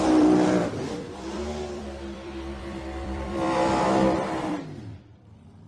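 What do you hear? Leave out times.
Pro Mod drag car engine revving hard through a burnout, the rear tyres spinning and smoking.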